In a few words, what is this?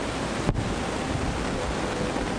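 fireworks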